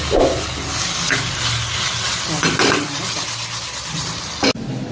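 Prawns sizzling as they fry in curry masala in a pan, stirred with a metal spoon that scrapes and knocks against the pan several times. The sizzling cuts off suddenly near the end.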